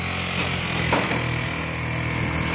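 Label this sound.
traffic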